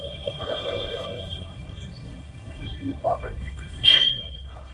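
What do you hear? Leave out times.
Vehicle horns tooting.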